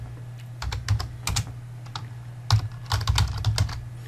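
Typing on a computer keyboard: irregular keystroke clicks in short runs, with gaps between words.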